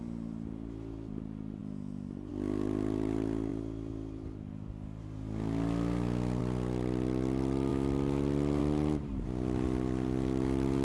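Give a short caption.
KTM Duke 390's single-cylinder engine through an Akrapovic slip-on exhaust, ridden hard. Revs climb in several full-throttle pulls.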